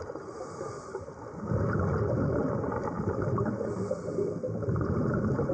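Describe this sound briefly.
Scuba diver's breathing as picked up by an underwater camera.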